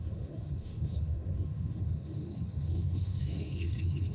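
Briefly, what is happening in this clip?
Outdoor ambience: a low rumble on the microphone with faint, scattered chirps of insects and birds.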